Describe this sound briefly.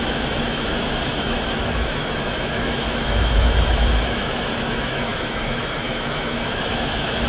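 MiG-29 jet fighter in flight: its twin Klimov RD-33 turbofans and the rushing air make a steady, even noise.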